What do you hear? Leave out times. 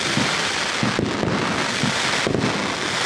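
Fireworks display.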